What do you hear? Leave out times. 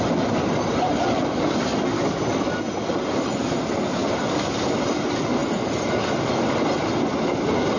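Container freight train's flatcar wagons rolling past close by: a steady, loud rumble of steel wheels on rail, with brief high-pitched wheel squeals now and then.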